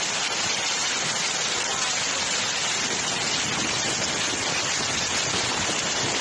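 Hail pelting a street and parked cars: a dense, steady crackle of countless small hailstone impacts.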